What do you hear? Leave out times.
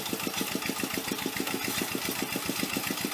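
Single-cylinder diesel engine of a two-wheel hand tractor chugging steadily under load as it plows deep paddy mud.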